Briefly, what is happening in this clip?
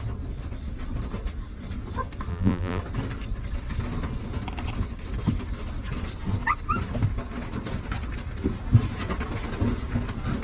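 Newborn puppies nursing from their mother, with small suckling clicks and shuffling throughout and a couple of brief high squeaks.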